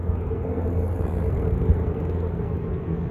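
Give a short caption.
Steady low outdoor rumble of wind and flowing river water, with no distinct events standing out.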